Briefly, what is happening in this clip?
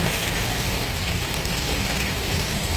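Steady car cabin noise while driving on a highway in heavy rain: a low engine hum under the hiss of tyres on the wet road and rain on the windshield.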